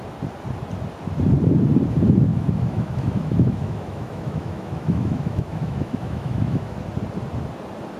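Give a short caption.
Wind outdoors: a steady low hiss.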